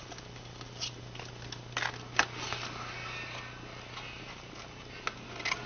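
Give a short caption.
Scissors snipping paper as a piece is trimmed around an envelope: short, scattered cuts with pauses between them, over a steady low hum.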